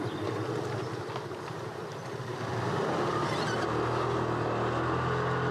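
Small motor scooter engine running, growing louder and revving up from about halfway through.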